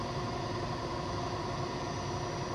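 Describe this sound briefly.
Milling machine spindle running at a steady speed, an even motor hum with several steady whining tones, while the edge finder turns in the spindle.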